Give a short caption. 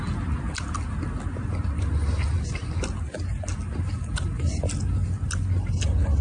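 Close-up chewing of cactus fruit, with many small sharp clicks and crunches.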